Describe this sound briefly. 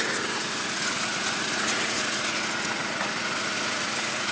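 Small gasoline engine of a gold suction dredge running steadily at a constant speed, with a hiss of water over it.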